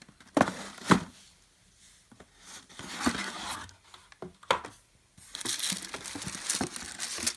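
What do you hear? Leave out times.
Cardboard shoebox being opened and the plastic wrapping around a pair of leather boots rustling and crinkling as they are handled, in several bouts.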